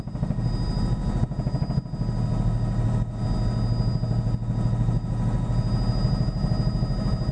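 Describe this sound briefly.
Tour helicopter's engine and rotor running steadily in flight, heard from inside the cabin: a loud, constant low drone with a steady high whine over it.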